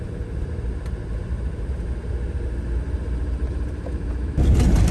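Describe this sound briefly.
Motorhome on the move.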